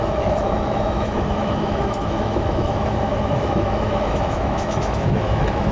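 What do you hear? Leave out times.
Running noise of a JR East E233-0 series electric train, heard inside the passenger car: a steady rumble of wheels on rail with a constant low hum.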